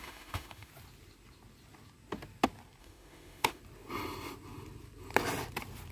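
Wire-mesh cage traps being handled with a metal rod and a wire hook: a handful of short, sharp metallic clicks and taps, with rustling of the plastic sack wrapping around four and five seconds in.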